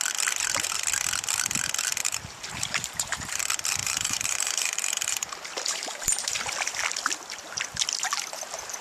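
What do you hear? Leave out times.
Fishing reel being cranked while a small trout is played in: a steady whirring hiss in two runs with a short pause between. Scattered light clicks follow.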